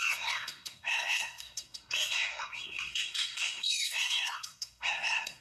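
Rose-ringed (Indian ringneck) parakeet chattering in a run of quick, high-pitched calls, with a few short pauses between them.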